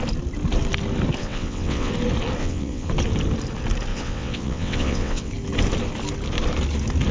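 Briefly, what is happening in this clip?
GT Aggressor Pro mountain bike rolling fast down dirt singletrack: tyre roar and wind rushing over the camera microphone, with frequent clicks and rattles as the bike jolts over the trail.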